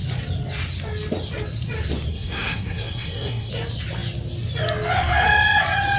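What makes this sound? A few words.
rooster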